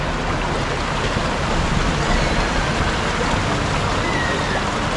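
Steady rushing of running water, an even noise without break, with two faint short high chirps about two and four seconds in.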